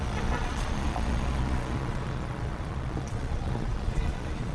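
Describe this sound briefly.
City street traffic: engines and tyres.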